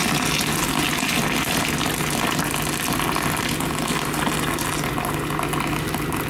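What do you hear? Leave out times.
Dashi stock poured from a pot through a paper-towel-lined mesh strainer into a glass bowl.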